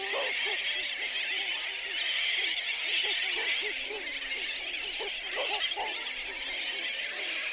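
A seabird colony calling: many short, overlapping calls over a steady hiss.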